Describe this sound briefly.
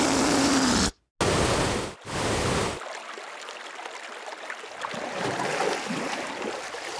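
Steady rushing hiss like a running stream.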